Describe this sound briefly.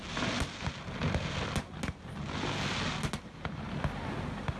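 Aerial firework shells bursting in quick succession: about ten sharp bangs at uneven spacing, some in close pairs.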